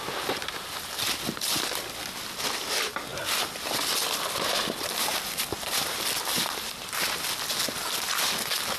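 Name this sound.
doused campfire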